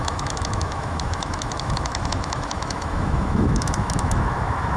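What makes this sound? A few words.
clicks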